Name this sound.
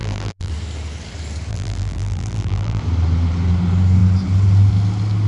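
car engine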